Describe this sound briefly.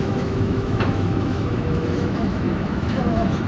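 Interior running noise of a 1987 Valmet-Strömberg MLNRV2 articulated tram under way: a steady rolling rumble of wheels on rails and running gear.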